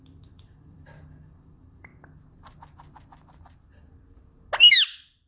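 Indian ringneck parakeet giving one short, loud squawk about four and a half seconds in, sweeping up and down in pitch. Before it comes a stretch of faint, quick clicking.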